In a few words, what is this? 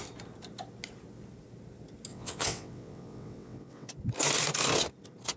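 knitting machine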